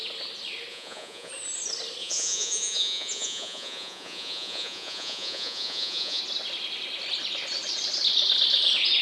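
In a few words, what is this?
songbird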